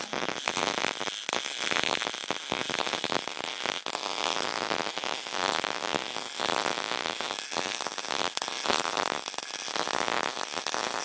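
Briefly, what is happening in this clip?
A steady hum with a single click.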